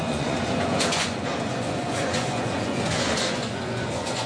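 Alstom Citadis tram running along the track, heard from on board: a steady rumble of wheels on rail with a faint electric motor whine and a few short sharp clicks.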